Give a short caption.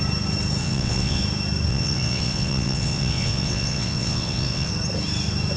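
A steady, high insect drone, cricket- or cicada-like, over a low steady rumble, with a few faint high chirps.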